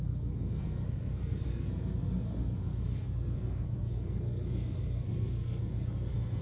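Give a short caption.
Dodge Charger SRT8's Hemi V8 running with a steady low rumble.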